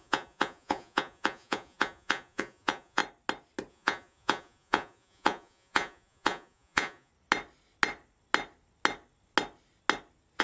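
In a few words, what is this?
hammer on anvil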